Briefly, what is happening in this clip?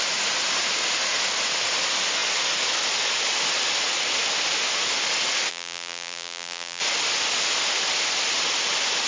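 A 15-metre mountain waterfall pouring steadily down layered shale into a rocky pool, heard up close as a loud, even rush of falling water.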